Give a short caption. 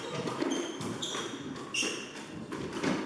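Squash rally: the ball smacking off rackets and the court walls in quick, irregular knocks. Players' shoes squeak sharply and thud on the wooden floor, echoing in the enclosed court.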